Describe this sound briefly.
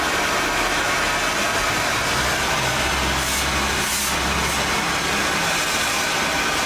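Oxy-fuel gas cutting torch burning with a loud, steady rushing hiss as its flame is adjusted from a yellow fuel-only flame to a blue cutting flame.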